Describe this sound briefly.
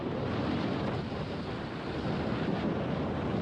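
Wind buffeting the camera microphone as a skier runs fast downhill into a strong headwind.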